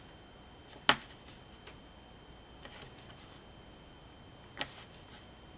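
Metal sculpting tool working the edge of a polymer clay disc on a jar lid: faint light scraping and ticks, with one sharp click about a second in and a smaller one about four and a half seconds in.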